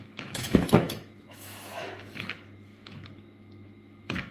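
Kitchen knife cutting zucchini on a wooden cutting board: two sharp knocks of the blade on the board about half a second in, then a single lighter click near the end.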